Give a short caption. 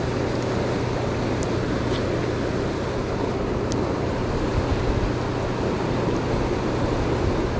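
Turbulent water rushing out of a dam's powerhouse discharge, a steady noise with a constant low hum underneath.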